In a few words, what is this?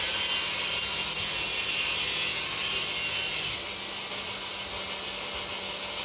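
toy crane motor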